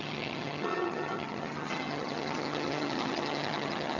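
A short vehicle horn blast about a second in, a single steady multi-note tone, over steady outdoor background noise.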